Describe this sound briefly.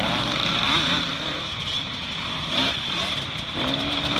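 Several off-road dirt bike engines revving up and down in turn as the racers accelerate past one after another.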